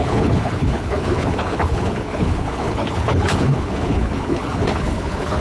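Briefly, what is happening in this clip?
A sailboat under sail in rough water.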